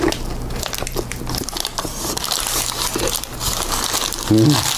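Paper wrapper around a gimbap roll crinkling in the hand as the roll is bitten and chewed close to the microphone, with many small clicks from the chewing. A short "mm" about four seconds in.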